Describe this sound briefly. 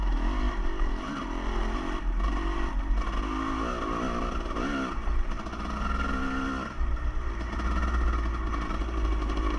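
A motor vehicle's engine running under varying throttle, its pitch rising and falling, over a steady low rumble.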